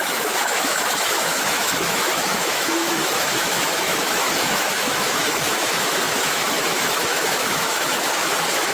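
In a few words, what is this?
stream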